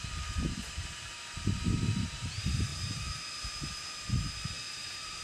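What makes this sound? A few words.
drill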